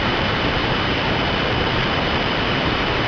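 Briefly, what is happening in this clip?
Steady outdoor background hiss on a boat on the water, broken by a few sharp clicks and faint short chirps.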